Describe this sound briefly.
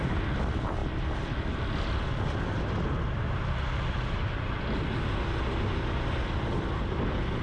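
Honda Super Cub C125's single-cylinder four-stroke engine and exhaust under way.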